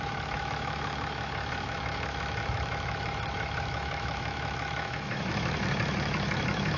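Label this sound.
diesel engine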